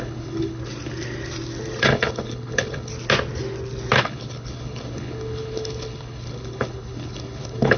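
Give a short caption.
Metal costume jewelry being handled, clinking and tapping against itself and the tabletop, with about half a dozen sharp clicks spread out among quieter rustling.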